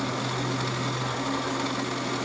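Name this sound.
drill press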